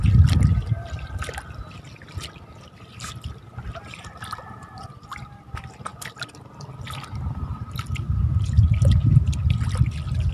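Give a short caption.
Wet tidal-flat ground underfoot: water trickling and dripping, with squelching, splashing steps through shallow pools and mud. Uneven low rumbling gusts swell and fade throughout, and a faint steady high tone runs beneath.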